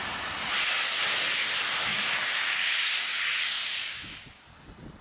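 Steam locomotive venting steam at ground level around its front end: a loud, steady hiss that swells about half a second in and cuts off sharply about four seconds in.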